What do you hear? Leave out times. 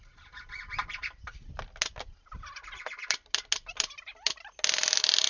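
Pneumatic nail gun firing a run of sharp shots into plywood as the panels of a speaker cabinet are joined.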